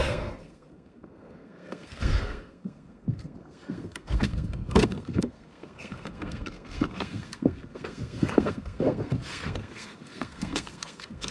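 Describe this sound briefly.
Irregular thunks and knocks against a kayak and its gear, with short bursts of handling noise, while a large flathead (magochi) is brought in and landed.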